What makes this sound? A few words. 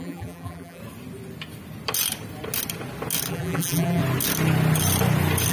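ratchet wrench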